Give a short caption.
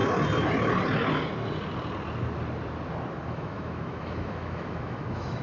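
Outdoor traffic noise: a steady rumble of passing vehicles.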